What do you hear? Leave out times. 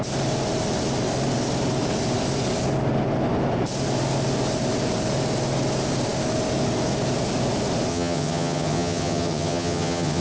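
Gravity-feed spray gun hissing steadily as it sprays single-stage paint.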